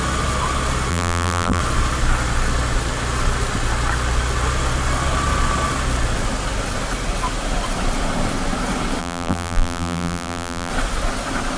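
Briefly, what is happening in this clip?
Motorcycle engine running at a low, steady note on a gravel downhill, over constant wind and road noise, with scattered clicks and knocks.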